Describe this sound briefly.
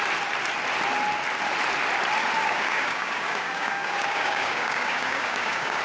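Large concert-hall audience applauding, a steady dense clapping that holds at full strength.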